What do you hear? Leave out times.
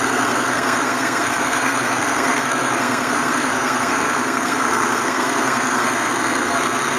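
Lucas Mill portable sawmill running steadily, its engine under load as the saw cuts a slab through a madrone burl.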